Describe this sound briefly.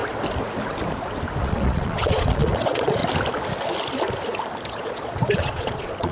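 Creek water rushing over shallow riffles around a kayak, a steady hiss.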